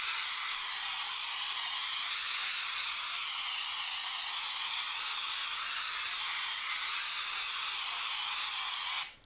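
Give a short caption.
Airbrush fitted with a homemade screen nozzle cap spraying paint.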